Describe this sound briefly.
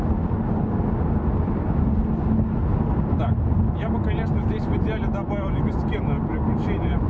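Infiniti Q50 driving at speed, heard inside the cabin: a steady low engine drone with tyre and road noise.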